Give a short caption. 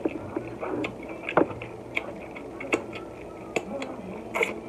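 Close-up mouth sounds of eating crab legs: irregular wet smacks and sucking clicks as crab meat is pulled off the shell and fingers are licked.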